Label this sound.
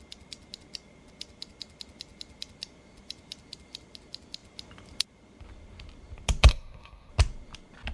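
mechanical keyboard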